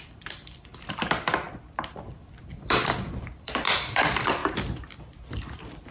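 Thin plastic water bottle crinkling and crackling as it is gripped and drunk from, in irregular sharp crackles that are loudest about two and a half to three and a half seconds in.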